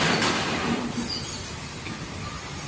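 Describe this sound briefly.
Diesel trucks running steadily, with loud metallic clanks as truck wheels roll over the steel ferry ramp.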